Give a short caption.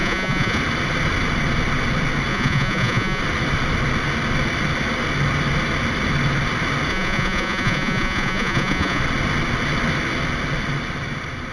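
Steady in-flight drone of a light propeller plane's engine mixed with wind rushing over a wing-mounted camera, unchanging throughout.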